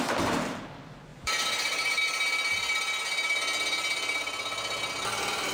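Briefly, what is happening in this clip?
Several loud knocks and scrapes as a long, old metal water pipe is handled.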